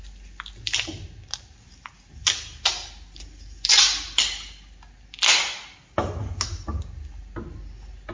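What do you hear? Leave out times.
Adhesive tape being pulled off its roll in short rips, about half a dozen times.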